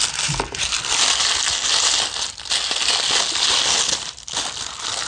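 Crinkly plastic wrapper from a toy's blind-box packaging being crumpled and handled, a dense continuous crinkling with two brief lulls.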